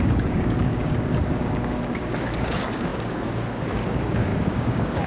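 Steady low rumble of a ferry under way, heard from its deck, with wind noise on the microphone and the wash of the sea.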